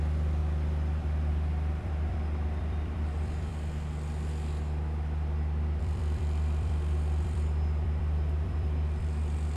Poznan, Fredry Str. near one of many university buildings - road works at Fredry
a few construction workers squads operating their drills, pneumatic hammers and other pressurized tools, fixing the pavement
Poznań, Poland, 18 July 2012, ~11:00